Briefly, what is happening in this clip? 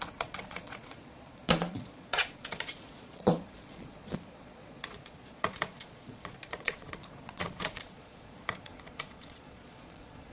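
Screwdriver turning out screws from the plastic base of an HP Pavilion DV6 laptop: runs of rapid small clicks, with a few sharper knocks in between.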